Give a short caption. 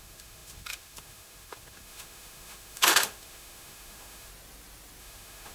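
Small clicks and taps of a screwdriver and screws coming out of a printed circuit board.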